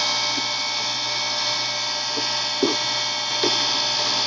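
A steady hum with a few faint clicks in the second half as a drill bit is fitted and tightened into a lathe's tailstock drill chuck.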